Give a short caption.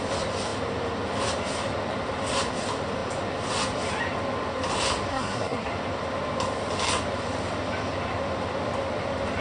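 Kitchen knife slicing an onion on a wooden cutting board.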